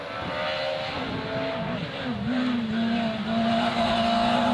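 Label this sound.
rally car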